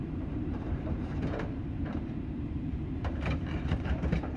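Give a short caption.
Heavy scrap-yard machines, a material handler and an excavator, working a pile of scrap metal: a steady diesel engine rumble with frequent irregular clanks and crunches of metal.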